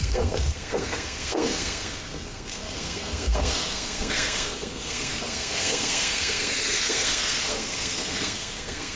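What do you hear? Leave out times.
Fresh green hop cones rustling as they are tipped out of a hessian sack onto the kiln floor, with boots shuffling through the loose hops.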